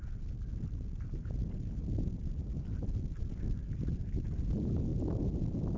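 Wind buffeting the camera microphone, with a steady low rumble and soft irregular thumps, growing louder about four and a half seconds in.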